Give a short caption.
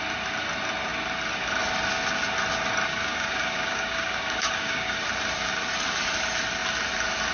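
Wood lathe running at a steady speed, a constant motor hum and whine with several steady tones.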